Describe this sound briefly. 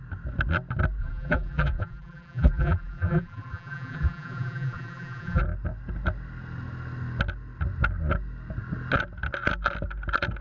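Underwater sound picked up by a GoPro in its housing: a steady low hum with a higher whine from a boat motor carried through the water, broken by frequent irregular knocks and thumps of water buffeting the camera.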